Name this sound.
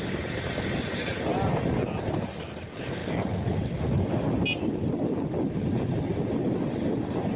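motorcycle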